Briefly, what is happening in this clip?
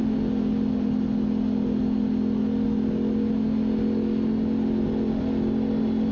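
CFMoto CForce 1000 ATV's V-twin engine running through an Akrapovic exhaust, held at steady revs.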